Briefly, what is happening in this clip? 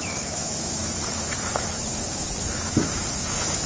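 A steady, high-pitched insect chorus, with a few faint scattered ticks.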